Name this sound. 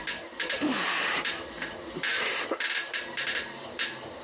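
breathing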